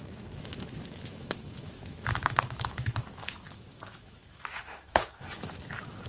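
Hands handling paper sticker sheets and a leather-covered notebook: light paper rustles and ticks, a cluster of soft knocks about two and a half seconds in, and one sharp click a little after five seconds.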